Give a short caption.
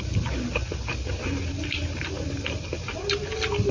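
Close-miked chewing and mouth sounds of a person eating rice and fried mutton: scattered wet clicks and smacks.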